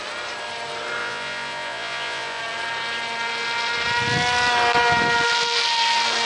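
Wild Hawk RC plane's motor and propeller whining, several pitches at once, growing louder as the plane passes close overhead about four to five seconds in and then easing slightly. Wind rumbles briefly on the microphone during the loudest part, with a single click.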